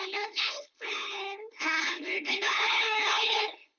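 Young girls singing and laughing together in high voices, in three phrases, the last about two seconds long and wavering, cut off just before the end.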